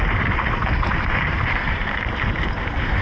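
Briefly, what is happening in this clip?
Mountain bike rolling fast downhill on a loose gravel track, its tyres crunching over stones with a constant rattle of small knocks. Wind buffets the camera microphone throughout.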